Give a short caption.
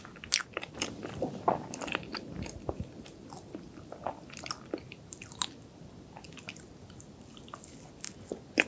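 Close-miked chewing of soft chocolate cake with dense cream-cheese frosting.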